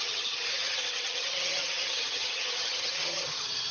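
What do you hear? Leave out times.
A few light clicks and taps.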